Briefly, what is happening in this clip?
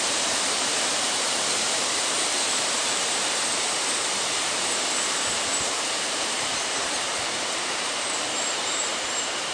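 Steady outdoor hiss with a few faint, high, brief bird chirps.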